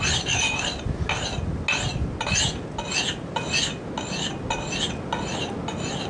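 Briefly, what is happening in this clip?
Carborundum sharpening stone stroked rapidly across the steel bit of a Council Tool boys axe clamped in a vise.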